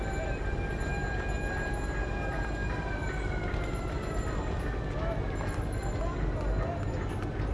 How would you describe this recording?
Sadarghat launch terminal is a very busy port. You get launches to go to many directions from Dhaka from this port. It is always busy, always full of people and always full of boats and vessels.